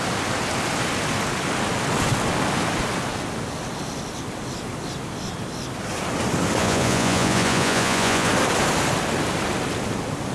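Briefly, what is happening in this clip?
Ocean surf washing in the shallows.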